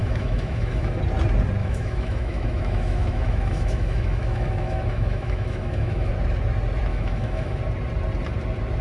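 John Deere 8330 tractor engine running steadily at low idle, heard from inside the cab as a low rumble while the transmission goes through its air-purge calibration step. A single sharp click comes near the end.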